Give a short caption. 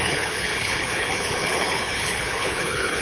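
Steady noise of a brazing torch flame heating a copper refrigerant line joint while a silver brazing rod is fed into it.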